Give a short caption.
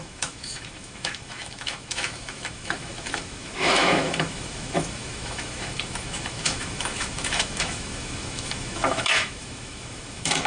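Metal hold-down clamps, bolts and nuts being handled and tightened in the T-tracks of a CNC router table with a ratchet wrench: scattered metallic clinks and clicks, with short runs of ratchet clicking.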